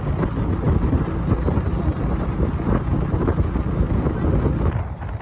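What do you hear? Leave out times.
A moving vehicle's running noise with wind rumbling on the microphone.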